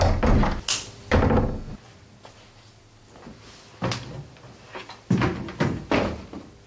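Wooden door being rattled and knocked at its handle: a loud run of rapid rattling knocks and thuds for about two and a half seconds, then a few softer separate knocks.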